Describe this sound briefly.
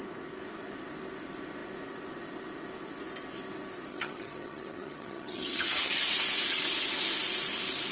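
A steady low hum while the oil heats in a nonstick wok.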